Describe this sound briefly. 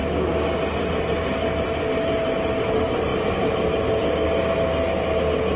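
Lionel O-scale model trains running on three-rail track: a steady rumble of wheels and motors with a constant whine.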